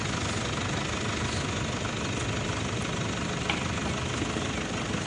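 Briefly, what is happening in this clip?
An SUV's engine idling steadily close by.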